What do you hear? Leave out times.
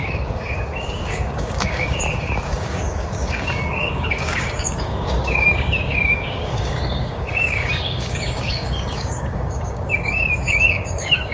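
Birds singing, a steady run of short chirping phrases, over a low, steady rumble of outdoor background noise.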